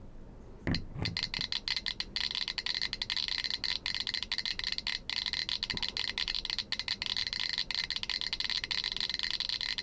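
Radiation detector clicking rapidly, each click a short high-pitched beep. The clicks start sparse about half a second in and quickly build to a dense, continuous stream as the detector sits over a radioactive sample, a high count rate. The clicks fade out near the end.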